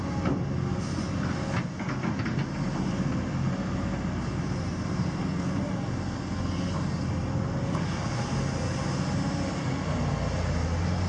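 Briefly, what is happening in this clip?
Caterpillar 329 hydraulic excavator's diesel engine running steadily under load while digging.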